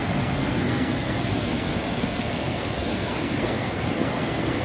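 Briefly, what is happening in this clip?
Steady rushing noise of fountains splashing in a lake.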